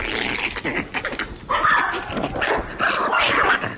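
A small fluffy dog vocalising in yips and whining barks, loudest from about halfway through.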